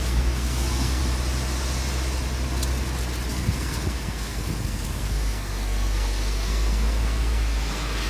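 BMW convertible driving, heard from inside the cabin: a steady low rumble of engine and road noise.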